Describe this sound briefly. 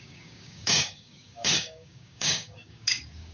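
Hammer blows on metal.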